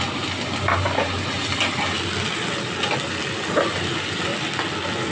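Vegetables sizzling in oil in a nonstick frying pan, a steady hiss, with a metal spatula clicking against the pan a handful of times as they are stirred.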